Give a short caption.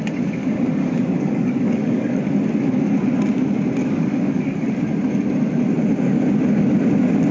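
Boeing 737-800's CFM56 turbofan engines in reverse thrust during the landing rollout, heard from inside the cabin.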